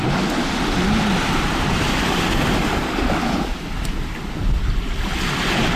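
Sea waves washing onto a beach, with wind buffeting the microphone in a low rumble.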